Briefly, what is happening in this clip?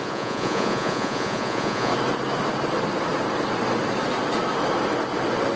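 Tank on the move: its engine running with a loud, steady drone and the clatter of its steel tracks, heard from on board.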